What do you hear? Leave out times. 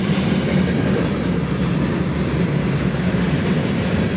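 Covered hopper cars of a CN sand train rolling steadily past at track side: a continuous, even rumble of steel wheels on the rails.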